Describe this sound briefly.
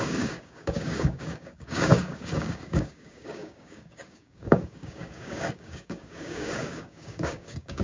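Rustling and scraping of a Bradley Mountain Wilder canvas backpack and clothing as items are stuffed into it by hand. Sharp knocks come now and then.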